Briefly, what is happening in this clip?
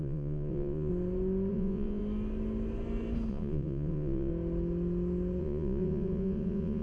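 270 hp Opel Astra Bertone coupé accelerating hard, heard from inside the cabin.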